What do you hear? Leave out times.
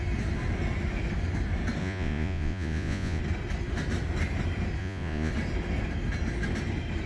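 Coal hopper cars of a freight train rolling past: a steady heavy rumble of steel wheels on rail, with scattered clicks as the wheels cross rail joints.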